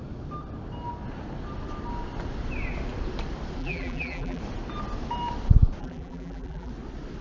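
Steady rumble of road traffic on a city street, with short high falling chirps, often in pairs, every second or so and a few brief thin beeps. A sharp low thump about five and a half seconds in is the loudest moment.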